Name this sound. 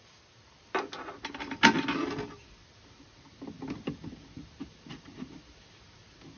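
plastic handling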